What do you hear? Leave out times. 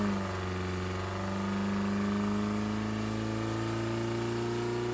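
2.0-litre Ford Pinto four-cylinder engine with a 32/36 twin-choke carburettor, running under load on an engine dyno during a standard baseline power run.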